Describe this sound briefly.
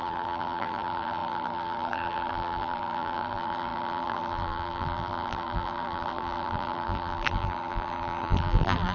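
Two-stroke .21 nitro glow engine of an RC monster truck idling steadily with a buzzing hum.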